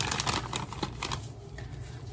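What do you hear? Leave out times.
Soft crinkling and rustling of plastic wrap and a foam meat tray as gloved hands handle raw chicken breasts, with scattered light clicks over a steady low hum.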